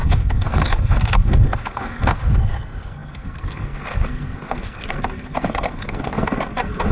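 KingSong S22 electric unicycle's suspension giving rapid, irregular little squeaks and clicks as it rides over trail bumps: dust getting into the suspension's rubber stoppers.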